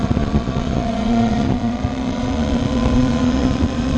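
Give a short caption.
Kawasaki ZX-6R inline-four engine at steady highway cruise.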